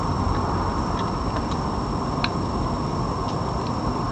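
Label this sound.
fox eating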